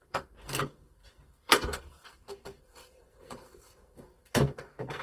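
Hard plastic clicks and knocks as the clear dust container of an Electrolux Easybox Plus bagless canister vacuum is unlatched and lifted off its base. The sharpest knock comes about one and a half seconds in, with another pair of knocks near the end.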